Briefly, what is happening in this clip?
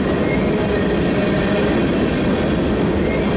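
Empty flat cars of a BNSF freight train rolling past at speed: a steady rumble and rattle of steel wheels on rail, with faint high wheel squeal now and then.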